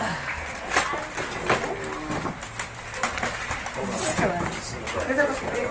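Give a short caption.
Gift-wrapping paper crinkling and tearing as a large wrapped present is pulled open by hand, in many short irregular crackles, with quiet voices underneath.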